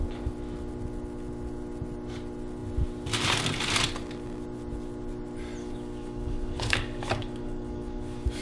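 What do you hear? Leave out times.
Food packaging rustling and crinkling as things are moved about in an open refrigerator, in a few short bursts.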